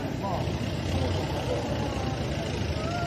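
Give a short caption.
Scattered voices of people talking over a steady low rumble.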